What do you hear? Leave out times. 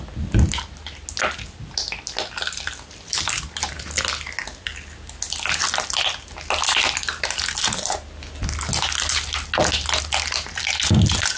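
Glossy, sticky slime with small beads mixed in, squeezed, folded and stretched by hand: a continuous run of wet squishes with irregular clicks and crackly pops.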